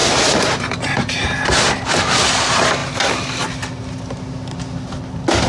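Cardboard toy box being handled and pulled open: rustling, scraping and clicking of cardboard and packaging for about three and a half seconds, then quieter, with a short thump near the end.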